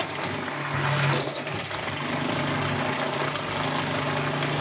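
Electric stick blender running in a bowl of cold-process soap batter, a steady motor hum with a brief louder surge about one and a half seconds in, stopping near the end. The batter is being blended to thicken it toward trace.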